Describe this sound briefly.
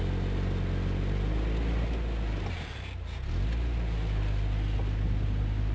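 Lifted Jeep Cherokee's engine pulling under load as the truck crawls up a rock ledge.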